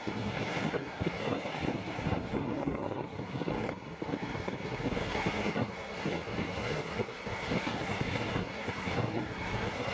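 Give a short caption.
Long freight train of covered wagons hauled by an electric locomotive passing on a main line: a loud, steady rumble and clatter of steel wheels on the rails, with a thin high ringing that comes and goes.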